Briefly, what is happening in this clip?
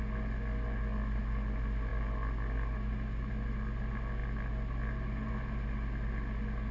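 The Piper Navajo's twin piston engines and propellers running steadily, heard inside the cockpit as a constant drone.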